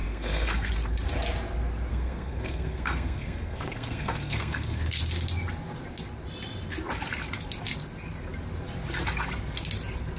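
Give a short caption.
Water splashing and dripping onto a concrete floor in irregular splats as a cow's teats are rinsed and rubbed by hand before milking.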